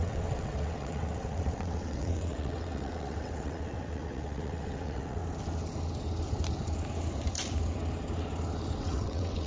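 An engine running steadily at one speed. A few short, sharp cracks break in about halfway through.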